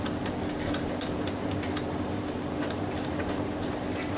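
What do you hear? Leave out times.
Hex driver turning a 3x18 mm screw into a 3Racing Mini-MG RC car's plastic chassis.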